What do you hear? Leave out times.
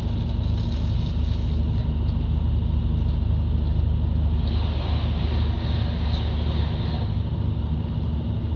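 JR Kyushu KiHa 72 series diesel railcar running at steady speed, heard from inside the cabin: a steady low engine drone with running noise from the wheels on the rails.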